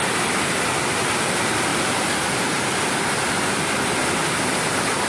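Swollen, muddy flood river rushing and churning over rapids in whitewater, a loud, steady sound of fast-moving water. The river is in spate after continuous heavy rain.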